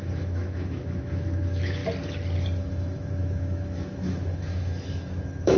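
Watery rice and masala in a pan on the stove giving faint liquid sounds over a low steady hum, with a loud clatter near the end.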